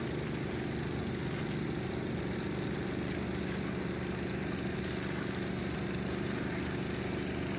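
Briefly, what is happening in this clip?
An engine running steadily at constant speed, a low even drone that does not change.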